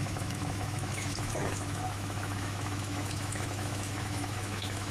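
Hot oil in a frying pan faintly bubbling and crackling as spoonfuls of potato pakora batter are dropped in to deep-fry, with a soft knock about one and a half seconds in.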